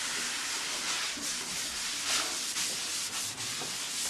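A cloth rag wiping chalk off a chalkboard: a steady rubbing hiss that swells slightly with each stroke.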